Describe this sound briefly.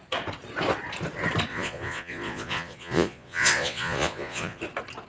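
Two people eating rice and vegetable dishes with their hands: wet chewing and mouth noises with fingers mixing rice on plates, in short, irregular bursts.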